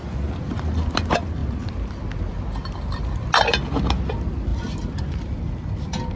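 Metal camping pot and its lid knocking and clinking as they are handled, with one loud ringing clank of the lid against the pot about three seconds in.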